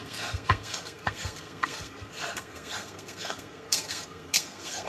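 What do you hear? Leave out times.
Metal spatula stirring thick chicken curry in an aluminium kadai: irregular scraping and clinking of metal on the pan.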